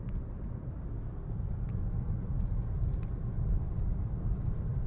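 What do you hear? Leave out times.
Cabin noise of a car driving along a highway: a steady low rumble of engine and tyres on the road.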